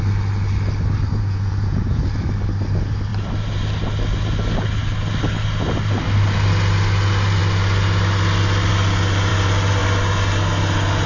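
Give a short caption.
John Deere 8100 tractor's six-cylinder turbo diesel running steadily under load as it pulls an offset disc harrow through the soil, a deep engine hum over a constant hiss.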